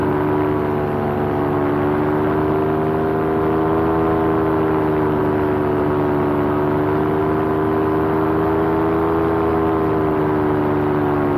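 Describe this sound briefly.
Paramotor engine and propeller running steadily in flight, the pitch sagging slightly.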